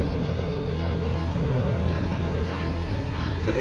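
Engine of a river trawler running steadily under way, a low even hum with no change in speed.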